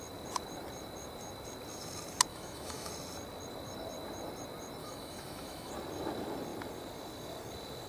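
Night insects in forest undergrowth: a steady high trill and a faint high chirp repeating about four times a second. Low rustling runs underneath, with two sharp clicks, the second louder, about half a second and two and a half seconds in.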